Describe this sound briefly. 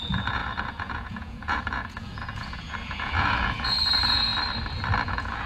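Indoor volleyball rally on a wooden court: sneakers squeak briefly a few times and the ball is struck with sharp slaps.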